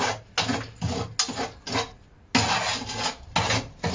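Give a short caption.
An old shovel scraping ash and cinders out of the metal ash pan under a portable steam engine's firebox.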